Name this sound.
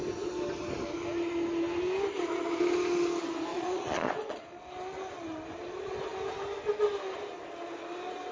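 electric kart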